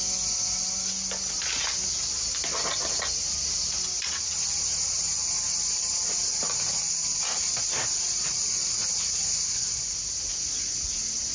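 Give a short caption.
Steady high-pitched chirring of crickets.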